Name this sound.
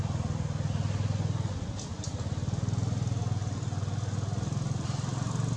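engine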